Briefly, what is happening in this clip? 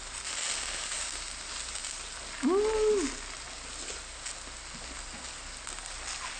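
Zucchini slices sizzling on a hot griddle pan, a steady hiss.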